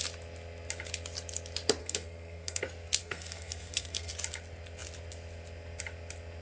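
Makeup brushes being handled: scattered light clicks and taps, a few a second, over a low steady hum.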